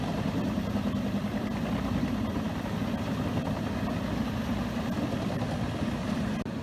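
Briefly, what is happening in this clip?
Pezzolato PTH 1200/1000 M drum wood chipper running under load, its Scania DC16 16-litre V8 diesel working steadily while the drum chips logs into wood chips: a dense, continuous machine noise with a steady hum.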